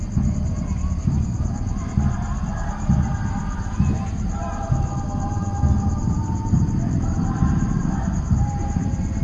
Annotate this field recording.
People singing and drumming somewhere in the village, a motorcycle passing by and sounds of cutlery on table. Recorded with a Sound Devices 702 field recorder and a modified Crown - SASS setup incorporating two Sennheiser mkh 20 microphones.